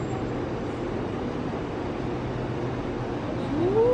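Steady supermarket room noise: a low, even hum with a rushing haze, the kind given off by open refrigerated display cases and ventilation.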